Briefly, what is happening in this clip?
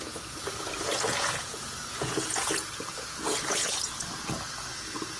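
Tap running into a bathroom sink while a lathered sponge is squeezed and rinsed under it, with wet squishing and squelching.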